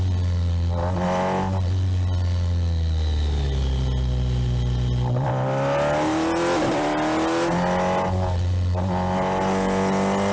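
Kawasaki Ninja 1000SX's inline-four engine pulling through the gears on a twisty road, heard from on board. Its note climbs under throttle, then drops several times as the rider shifts or rolls off, over steady wind and road noise.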